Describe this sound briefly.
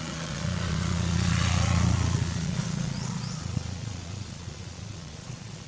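A motor vehicle passing by.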